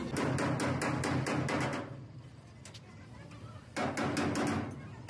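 Rapid hammer strikes, about five a second: a run of roughly eight lasting nearly two seconds, then a shorter run of about five some four seconds in, and a single strike near the end.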